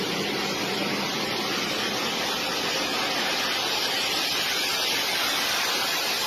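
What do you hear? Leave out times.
Jet aircraft's turbofan engine running close by, heard as a loud steady rushing noise, with wind buffeting the microphone as the plane moves along the runway.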